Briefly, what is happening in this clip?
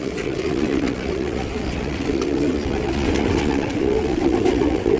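A flock of domestic pigeons cooing in a dense, continuous chorus.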